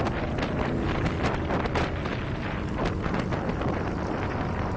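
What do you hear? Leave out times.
Wind buffeting the microphone of a camera mounted on a motorcycle riding at highway speed, with the motorcycle's engine running steadily underneath.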